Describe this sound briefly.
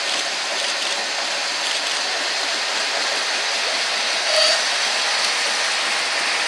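Class 56 diesel locomotive with a Ruston 16-cylinder engine running as it rolls slowly past at close range, a steady mechanical noise.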